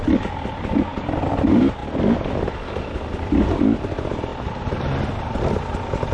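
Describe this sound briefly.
Dirt bike engine running at low trail speed, with repeated short surges of throttle.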